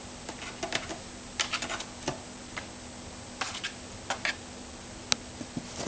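Scattered, irregular light taps and scrapes of a cat pawing and shifting around inside a cardboard box.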